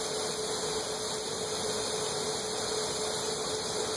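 Steady hiss of a glassblower's hand torch flame, with a steady machine hum underneath from the glass lathe turning the work.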